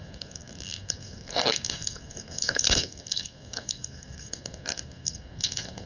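Small blind-pack toy wrapper being torn open and crinkled between the fingers, in short scattered rustles, the loudest about two and a half seconds in.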